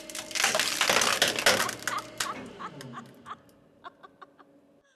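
Screwed wooden joint giving way under a hydraulic press: the wood cracks and splinters in a loud burst of snaps about a second in, then thins to scattered snaps as the board splits and the screwed steel plates tear loose.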